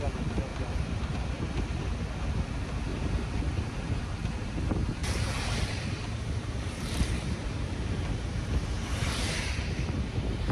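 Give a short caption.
Road noise inside a moving car on a wet road: a steady low rumble of tyres and wind.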